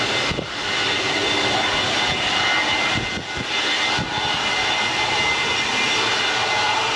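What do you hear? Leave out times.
McDonnell Douglas MD-80's rear-mounted Pratt & Whitney JT8D turbofans running: a loud rush of jet noise with a steady high-pitched whine on top. The sound jumps briefly at a few points, as at edits between takes.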